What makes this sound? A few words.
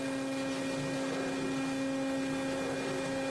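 electric motor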